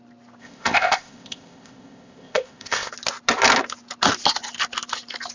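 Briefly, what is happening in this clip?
Hands tearing open a small cardboard box of hockey card packs and handling the packs and cards inside: irregular rustling, tearing and crinkling.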